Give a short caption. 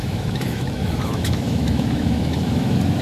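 Steady low rumble inside a car driving through heavy rain on a flooded road: engine and tyre-on-water noise with rain on the windscreen.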